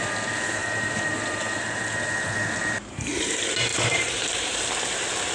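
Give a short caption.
Beef in a thick sauce sizzling in a nonstick frying pan as a spatula stirs it, over a steady faint whine.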